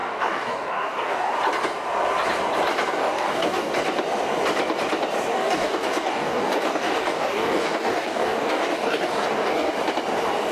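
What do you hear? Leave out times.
A JR 287-series seven-car electric express train passes at speed: a loud, steady rush of wheels and running gear, dotted with clickety-clack as the wheels cross rail joints and points.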